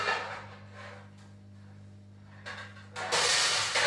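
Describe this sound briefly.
Kitchen handling noises: irregular rustling and clattering with scattered knocks.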